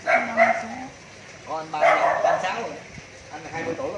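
Dogs barking in short bouts, one just after the start and a longer one about two seconds in.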